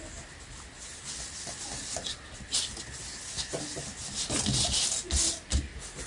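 Foam ink applicator rubbed and dabbed on embossed paper: faint, soft rubbing, with a sharp scuff about two and a half seconds in and louder scuffing in the second half.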